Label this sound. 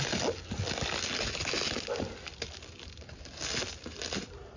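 plastic wrap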